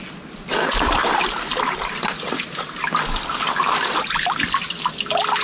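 Water splashing and pouring off a hand sieve worked through shallow lagoon water while catching shrimp, starting about half a second in, then scattered drips and small trickles.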